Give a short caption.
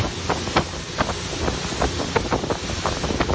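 Motorboat under way.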